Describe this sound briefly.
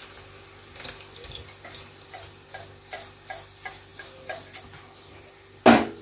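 Hand can opener being cranked around a tin of tomatoes.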